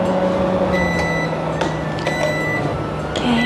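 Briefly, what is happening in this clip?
Microwave oven running with a steady hum.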